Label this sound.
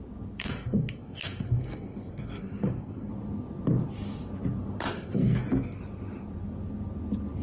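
phone handling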